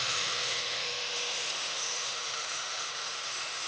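Angle grinder with an abrasive disc grinding down a TIG weld on a steel bandsaw blade: a steady grinding hiss over the constant whine of the motor.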